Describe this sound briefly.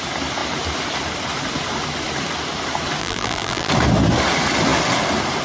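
Steady rush of a small waterfall and stream pouring into a pool.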